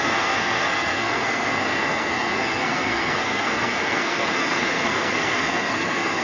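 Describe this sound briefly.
Handheld electric hot-air dryer switched on and blowing steadily to dry a wet layer of paint, with small shifts in loudness as it goes.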